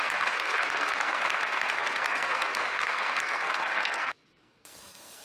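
Audience applauding: dense, fast hand-clapping that cuts off suddenly about four seconds in, followed by a faint steady hiss.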